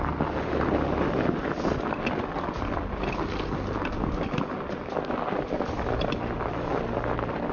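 Fat bike ridden over crusty snow: the wide knobby tyres crunch along while the bike rattles and clicks over bumps, with wind buffeting the microphone.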